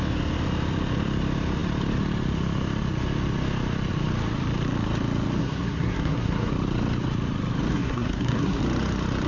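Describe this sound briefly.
Dirt bike engine running under way on a rocky trail, heard from on board, its revs rising and falling with the throttle.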